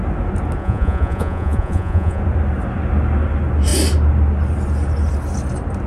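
A deck of tarot cards being shuffled by hand: scattered light clicks of cards and fingernails, one louder rush of cards about three and a half seconds in, then a softer rustle, over a low steady hum.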